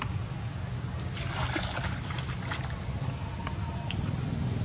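Shallow muddy puddle water splashing and sloshing as young macaques wade and paw through it, with a cluster of small splashes about one and a half to two and a half seconds in. A steady low rumble runs underneath.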